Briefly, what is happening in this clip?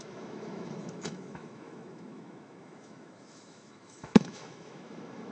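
Aerial firework shells bursting.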